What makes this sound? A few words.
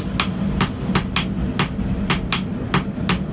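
hammer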